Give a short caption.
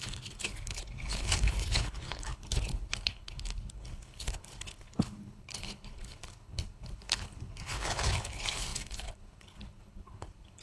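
Bars of stripe-carved soap crushed in bare hands: crunchy, crackling crumbling as the bars break into flakes.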